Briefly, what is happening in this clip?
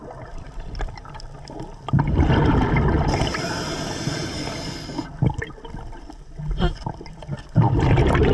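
Scuba diver breathing underwater through an Atomic regulator.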